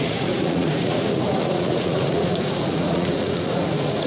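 Indistinct background chatter of a crowd in a large hall, with faint overlapping voices and no clear words over a steady hiss.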